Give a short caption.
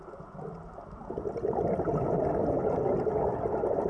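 Scuba diver's breathing heard through an underwater camera housing.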